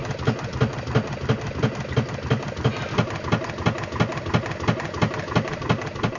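Sailboat's inboard diesel engine running down in its engine bay, with a regular pulsing about four times a second. A raw-water cooling hose has come off its siphon, so seawater is flooding the engine bilge.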